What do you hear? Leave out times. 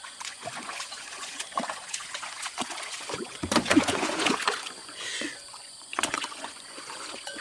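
Water splashing and sloshing in a shallow muddy stream as a person wades, bails with a plastic basin and digs at the bank. Short splashes and knocks come throughout.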